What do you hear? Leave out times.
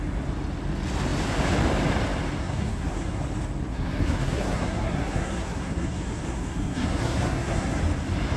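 Small waves washing in at the water's edge.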